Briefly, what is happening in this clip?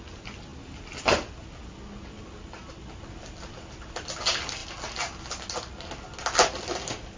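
Rustling and handling of plastic product packaging as it is opened, with a few sharp clicks and snaps.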